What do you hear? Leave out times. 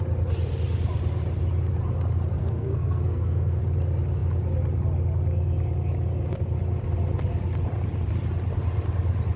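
Diesel multiple unit engines idling in a station.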